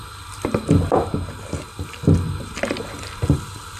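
A few scattered light knocks and clicks from cookware and utensils being handled, the loudest about a second in.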